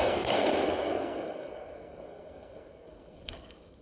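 Two shotgun shots about half a second apart, the first right at the start, their echo rolling away and dying out over about two seconds. A faint click comes about three and a half seconds in.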